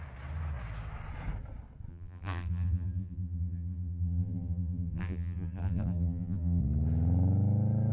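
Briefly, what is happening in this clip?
Subaru Impreza's flat-four engine revving up and down repeatedly as the car slides sideways on snow.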